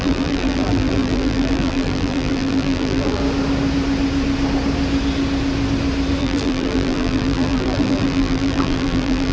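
Steady ventilation noise with a constant low hum, and a faint click about six seconds in.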